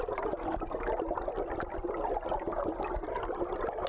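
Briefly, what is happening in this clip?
River water flowing, heard underwater through a hydrophone in the Skora river: a steady, unbroken rushing noise, with a low steady hum underneath.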